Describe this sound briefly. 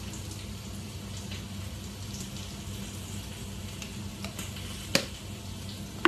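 Metal ladle stirring curry in a stainless steel pot.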